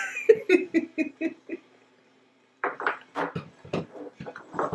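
Two girls laughing hard: a quick run of ha-ha pulses, a pause of about a second, then more laughter in uneven bursts.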